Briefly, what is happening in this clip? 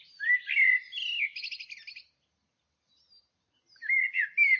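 A songbird singing in repeated phrases of quick whistled and twittering notes.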